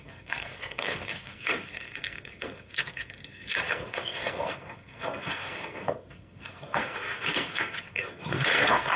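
Paper pages of a picture book rustling and crinkling as they are turned, in scattered short rustles with a louder rustle near the end.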